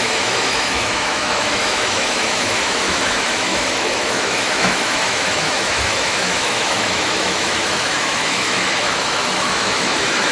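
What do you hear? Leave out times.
Vacuum cleaner with a hose and wand running steadily, the wand being worked over a hardwood floor.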